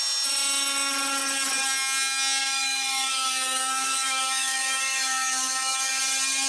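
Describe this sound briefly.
Oscillating multi-tool running at a steady pitch, its blade cutting into the epoxy-coated cedar strip and fiberglass at the base of a kayak's cockpit coaming: a loud, unbroken buzzing whine.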